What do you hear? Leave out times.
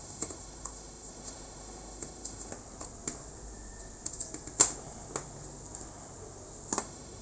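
Small plastic parts of a car phone holder clicking and tapping irregularly as they are handled and fitted together.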